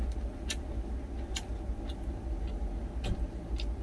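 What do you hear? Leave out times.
Close-miked chewing of rice and side dishes with the mouth closed, heard as many short, irregular wet clicks, over a steady low hum in the truck cab.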